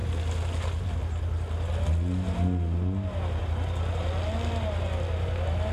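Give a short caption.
Off-road SUV engine working hard in deep mud, a steady low rumble.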